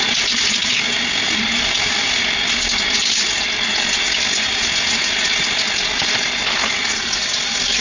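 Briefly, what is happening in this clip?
Shower water running steadily, spattering with many small irregular splashes.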